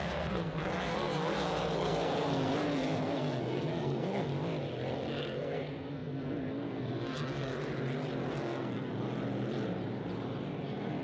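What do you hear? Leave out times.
Supercharged V8 racing hydroplane running flat out past the shore, its engine note wavering as it goes.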